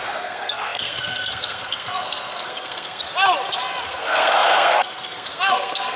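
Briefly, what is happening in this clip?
Basketball bouncing on a hardwood court during play, with repeated sharp knocks and short squeaks from sneakers.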